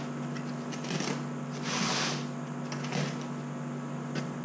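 A cardboard shipping box being opened by hand: a blade slitting the packing tape, with hissy scraping and rustling of the tape and cardboard, twice for about half a second, and a few sharp clicks.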